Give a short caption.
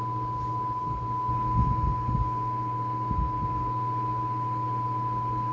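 Abnormal VHS tape audio through a TV's speakers: a low, moaning hum with irregular low surges.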